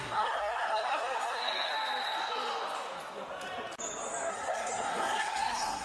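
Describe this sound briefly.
Futsal ball thudding off feet and the court floor, a few sharp thumps, under shouting voices, all echoing in a large sports hall.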